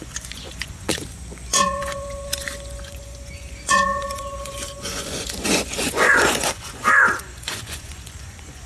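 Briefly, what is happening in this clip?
Crows cawing: about eight harsh caws in short groups.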